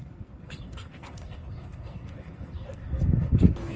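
A pet scrabbling and scuffling as it tries to free itself from where it is stuck: faint scattered clicks at first, then a louder low scuffle near the end.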